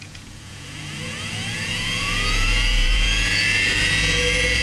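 Quantum Bigfoot CY 3240AT, a 5.25-inch 3,600 rpm hard drive, spinning up at power-on: a whine that rises steadily in pitch and levels off near the end.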